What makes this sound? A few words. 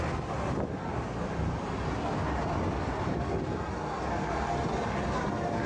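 motor scooter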